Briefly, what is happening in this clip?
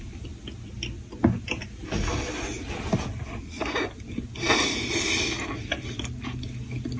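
Cornstarch powder in a drinking glass crunching softly as a spoon works it, in two short soft scrapes.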